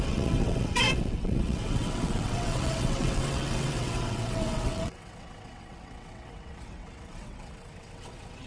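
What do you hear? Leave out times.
Diesel engine of a JCB 3DX backhoe loader running under load, revving up and down repeatedly as the machine works and drives.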